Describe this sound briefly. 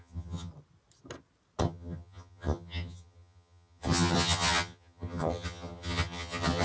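Hands handling a die-cast model truck: scattered clicks and taps.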